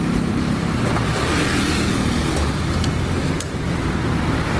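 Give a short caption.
Motor scooter riding through city street traffic: a steady engine hum with road noise, and other scooters and cars running close by.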